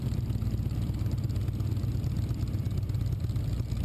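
Motorcycle engine running steadily: loud and low, with fast, even pulsing.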